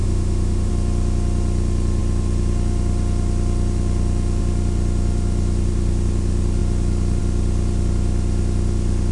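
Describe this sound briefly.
Steady low machine hum with several constant tones over a hiss, recorded on the soundtrack of deep-sea ROV survey footage.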